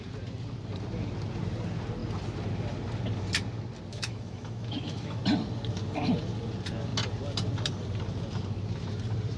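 Steady low rumble of an airliner cabin as the plane rolls on the ground, with several sharp clicks and rattles, most of them in the second half.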